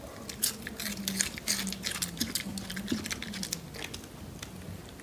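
A small dog chewing raw cabbage, a quick run of crisp crunches for about three seconds that tails off near the end.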